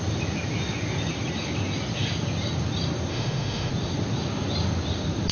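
A single sharp metallic click about five seconds in, as a gold-plated Zippo Contempo lighter is handled, over faint insect chirping in the background.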